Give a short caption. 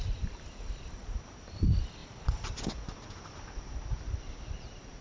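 Steady high-pitched insect buzz, crickets or similar, with a few short faint bird chirps.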